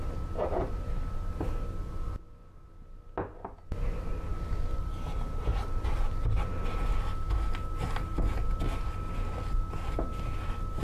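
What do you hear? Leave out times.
Silicone spatula stirring and scraping a granulated-sugar lip scrub in a glass bowl: irregular soft knocks and gritty scrapes against the glass as the sugar is worked into the thick base.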